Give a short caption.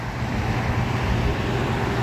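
Steady low hum of the smoker's electric rotisserie drive turning the four meat racks.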